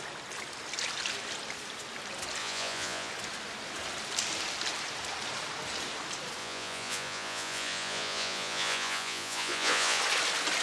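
Swimming-pool water splashing and rushing, steady with a few small splashes, louder for a moment about nine seconds in.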